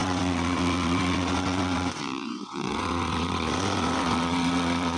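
43cc two-stroke brushcutter engine running at high revs with its 2.8 mm nylon line spinning. A little under two seconds in, the pitch drops and the sound dips briefly as the throttle is eased, then the engine picks up and runs steady again. Near the end the pitch falls off once more.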